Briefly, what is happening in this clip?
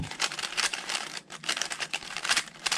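Rapid clicking and clacking of a Gan 12 Maglev magnetic 3x3 speedcube being turned fast by hand.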